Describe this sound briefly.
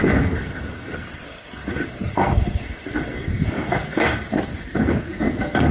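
Insects chirring steadily in a high, pulsing tone, under gusty low rumbling of wind on the microphone. Several sharp knocks cut through.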